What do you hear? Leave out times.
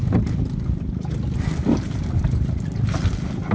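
Wet fishing net being hauled and handled over the side of a small wooden boat: water trickling and dripping off the mesh, with scattered light knocks and clicks against the hull over a steady low rumble.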